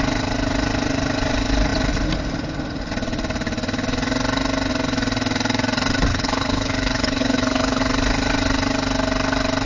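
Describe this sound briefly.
Honda NX650 Dominator's single-cylinder four-stroke engine running steadily.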